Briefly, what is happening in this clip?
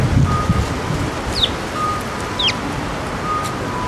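Eurasian tree sparrows giving short, scattered chirps.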